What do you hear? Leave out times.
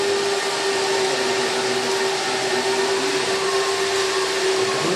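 Radio-controlled model excavator and trucks working, a steady machine whine with a constant mid-pitched tone over a dense hiss.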